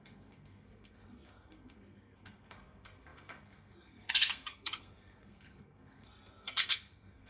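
Budgerigars giving two short, harsh squawks, one about halfway through and one near the end, over light ticking of beaks and claws on the wire cage bars.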